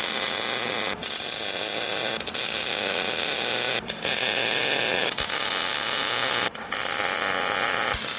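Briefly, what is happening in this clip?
Wire-feed (MIG) welder arc crackling and hissing as the steel truss is tack-welded onto a Dana 60 front axle housing.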